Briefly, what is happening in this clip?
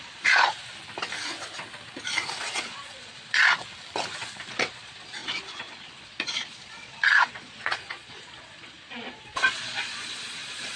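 Potato and onion curry sizzling in a metal wok while it is stirred with a metal ladle.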